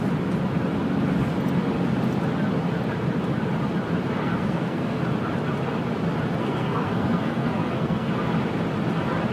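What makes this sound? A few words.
car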